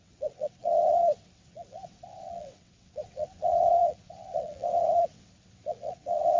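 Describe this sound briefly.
Spotted dove cooing.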